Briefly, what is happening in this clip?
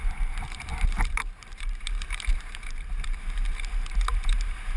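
Wind buffeting a helmet camera's microphone on a fast downhill mountain-bike run over a dirt trail, a steady low rumble with tyre noise from the dirt.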